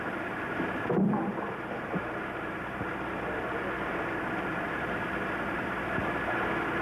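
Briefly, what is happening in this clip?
Shop machinery running with a steady, even drone.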